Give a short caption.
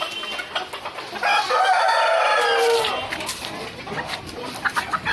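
Fancy chicken roosters crowing.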